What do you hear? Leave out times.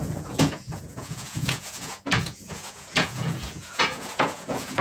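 A long, thin rolling pin with baklava dough wrapped around it, rolled and pushed back and forth over a tabletop.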